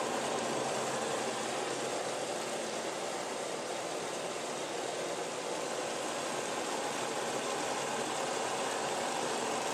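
Steady, unchanging machine noise, like a motor running.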